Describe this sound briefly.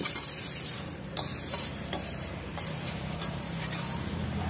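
Wooden spatula stirring potato curry (aloo dum) simmering in a metal wok over a wood fire, the gravy sizzling, with a few light knocks of the spatula against the pan. A steady low hum runs underneath.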